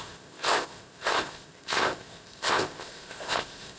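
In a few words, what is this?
knife chopping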